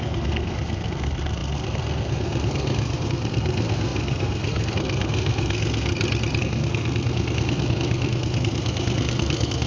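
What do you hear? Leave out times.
Vintage hot rod's engine running steadily while driving at speed across sand, heard from on board under a constant rush of wind and tyre noise.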